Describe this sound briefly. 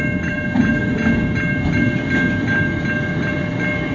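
Double-stacked container wagons of a long freight train rolling past at close range, a continuous low rumble of wheels on rail. Steady high ringing tones sit over it.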